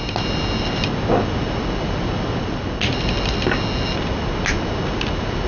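Small Lego plastic pieces clicking as they are handled and pressed together, and a rubber tyre pushed onto its hub and wheels fitted onto axle pins: about six sharp, separate clicks, the loudest a little before the end.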